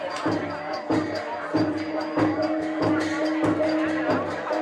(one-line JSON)
{"title": "เชียงใหม่, Thailand (Khong dance dinner) - เชียงใหม่, Thailand (Khong dance dinner) 3", "description": "Khong dance dinner in Old culture center, Chiang Mai; 26, Jan, 2010 (Sword dance)", "latitude": "18.75", "longitude": "98.97", "altitude": "303", "timezone": "Asia/Taipei"}